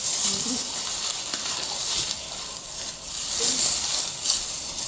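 Ferns and grass rustling and swishing as people walk through them, with the plants brushing against their jeans and the nearby camera, and a few faint bits of voice.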